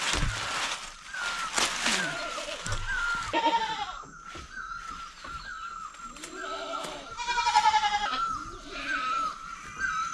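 Goats bleating at their pen: several bleats, the loudest about eight seconds in. Under them, a short high chirp repeats about once a second.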